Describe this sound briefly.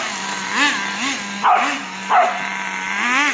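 Small nitro RC car engine (HPI RS4 3 Evo's T-15 glow engine) idling and revving, its whine rising and falling repeatedly.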